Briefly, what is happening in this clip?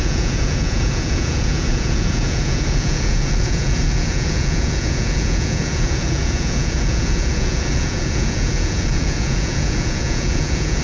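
Steady road and engine noise inside a moving car's cabin on a snow-covered road: a constant low rumble with hiss above it.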